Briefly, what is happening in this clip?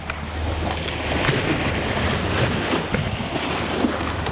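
Wind buffeting the microphone over the rush of sea water.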